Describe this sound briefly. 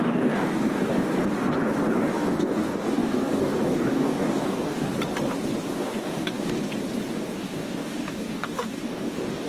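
Rain falling on a shallow puddle over grass, with single close drops plinking now and then.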